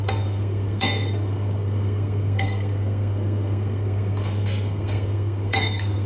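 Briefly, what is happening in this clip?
Metal fork and spoon clinking against a ceramic bowl while stirring and tossing instant noodles.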